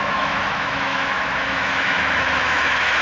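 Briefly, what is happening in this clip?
Jet engine noise of a Boeing 747 landing and rolling out on the runway.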